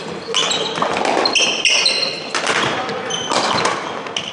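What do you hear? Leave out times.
Badminton doubles rally.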